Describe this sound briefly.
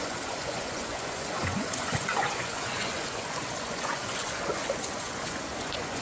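Shallow rocky stream running with a steady rush of water.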